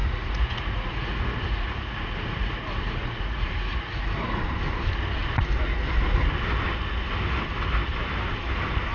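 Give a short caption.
Wind rumbling on the microphone of a camera riding along on a bicycle, over steady tyre noise.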